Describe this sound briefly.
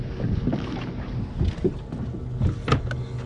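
Bow-mounted electric trolling motor being deployed over the side of a fiberglass boat: several sharp clunks and knocks of the mount and shaft.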